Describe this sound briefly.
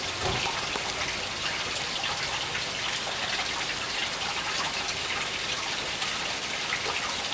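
Small garden fountain: a steady trickle and splash of falling water.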